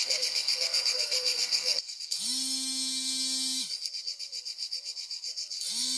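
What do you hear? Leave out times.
A cicada's high, rapidly pulsing buzz.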